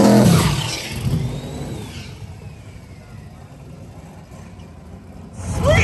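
Drag race car engines. One runs loudly at close range and drops away about half a second in, leaving a quieter stretch with a faint falling whine. From about five and a half seconds in, another race car's engine runs loudly again.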